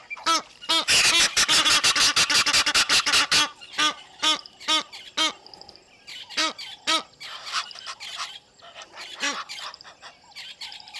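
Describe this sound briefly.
Egyptian geese calling.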